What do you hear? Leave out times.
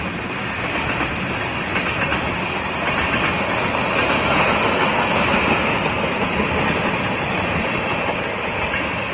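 Freight train's covered hopper cars and tank cars rolling past close by: a steady noise of steel wheels on the rails with faint regular clicks as the wheels cross the rail joints.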